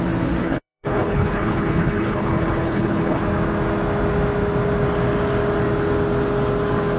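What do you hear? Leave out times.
Claas Jaguar 860 forage harvester chopping maize alongside tractors hauling silage trailers: a loud, steady mechanical drone from the engines and chopper with several steady hum tones.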